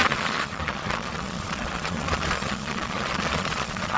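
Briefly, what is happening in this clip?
Motorboat under way: the engine runs at a steady hum, with wind buffeting the microphone and water rushing along the hull.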